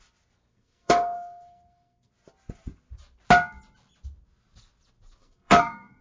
Raw audio I used for a Ren-Faire anvil sound. (In the final version, I dropped the pitch.)